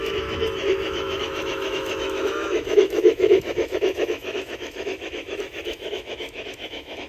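G-scale model train running past on brass track: a steady whine from the locomotive's motor and gears, then, about two and a half seconds in, a rapid, even clicking and rattling as the coach wheels roll by.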